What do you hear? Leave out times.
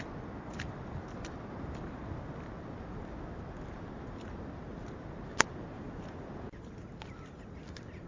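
Footsteps scuffing and clicking over wet rock and stones, over the steady wash of surf breaking offshore.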